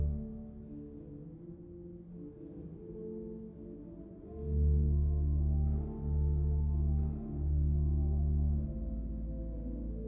Senamiestis, Vilnius, Litouwen - Organ St. Anna church